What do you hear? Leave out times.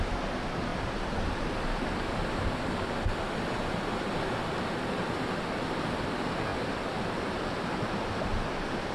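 Mountain creek water rushing steadily over a small cascade of white water.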